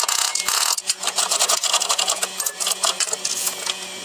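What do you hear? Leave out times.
Plasma cutter torch cutting through the welded bolt heads on a steel roll bar mount: bursts of hissing air and crackling arc.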